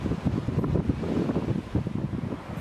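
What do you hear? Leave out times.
Wind buffeting the microphone in gusts: a low rumbling noise that swells and dips throughout.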